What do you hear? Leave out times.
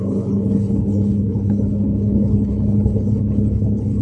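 MAN Lion's Regio coach's 360 hp MAN diesel engine droning steadily under load, heard from inside the coach.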